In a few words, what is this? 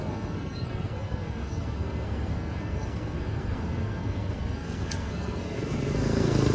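bus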